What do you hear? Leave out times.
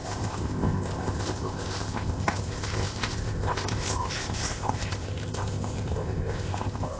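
A small flock of backyard hens clucking and giving short, scattered calls, some rising and some falling in pitch, as they explore. A steady low hum runs underneath.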